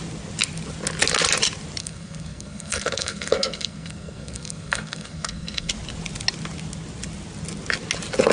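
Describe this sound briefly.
A snap-off utility knife cutting into a grid-scored bar of white soap: irregular crisp, crunchy strokes as small cubes and flakes break away.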